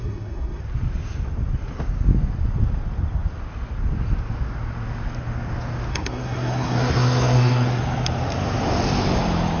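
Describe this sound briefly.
Wind rumbling on the microphone while riding an electric bike along a roadside bike lane.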